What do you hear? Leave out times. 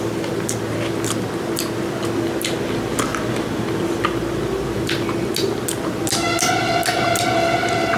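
Someone chewing a mouthful of crisp, slimy elephant apple (Dillenia indica) pulp, with faint scattered wet clicks.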